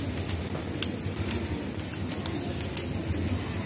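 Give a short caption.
Plastic basket wire being handled and threaded through its loops during weaving: scattered small, sharp clicks and ticks as the stiff strands slip and snap against each other.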